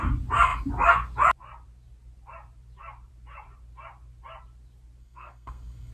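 A dog barking in a quick run, about three barks a second. A little over a second in, the barks suddenly become much fainter and continue more sparsely, roughly two a second.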